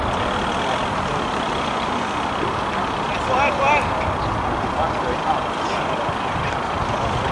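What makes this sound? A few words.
players shouting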